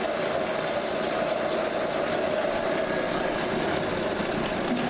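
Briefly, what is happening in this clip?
AGR-CH250 multi-purpose grass chopper (pencacah rumput) running steadily, with a loud, even mechanical drone from its engine and spinning cutter.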